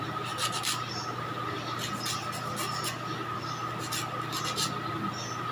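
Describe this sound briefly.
A thin nail-care stick scraping at fingernails.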